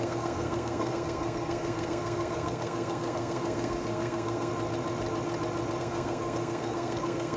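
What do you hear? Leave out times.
Singer Stylist 7258 computerized sewing machine stitching a serpentine stitch at a shortened 0.8 stitch length. Its motor and needle run with a steady whine at one constant speed throughout.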